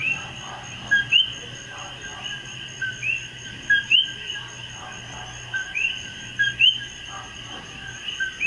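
Chorus of common coquí frogs calling their two-note 'co-quí', a short note followed by a higher rising chirp, repeated over and over by several frogs at once, over a steady high insect whine.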